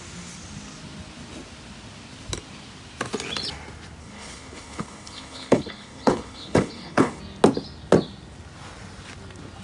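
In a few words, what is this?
concrete form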